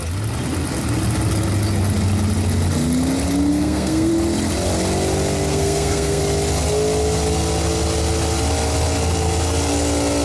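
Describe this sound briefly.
Pickup truck's engine at full throttle, hauling a weight-transfer sled in a truck pull.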